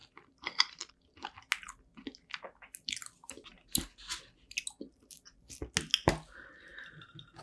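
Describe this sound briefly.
Close-miked chewing and crunching of a strawberry rare cheese tart, in irregular clusters of crisp clicks.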